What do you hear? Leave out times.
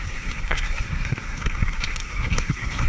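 Scott mountain bike rolling over a loose, rocky trail: tyres crunching over stones, with constant rattling and knocking from the bike and a low wind rumble on the microphone.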